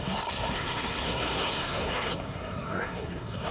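Water pouring and sloshing into a pot of curry masala as it is stirred in with a wooden spatula; the pouring and splashing stop abruptly about two seconds in.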